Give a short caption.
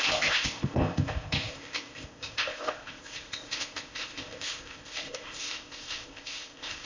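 A Saint Bernard puppy and Labrador retrievers playing with rubber Kong toys on a hardwood floor: scattered clicks and knocks from claws and toys, mixed with dog noises.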